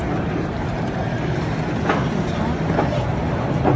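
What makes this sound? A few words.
escalator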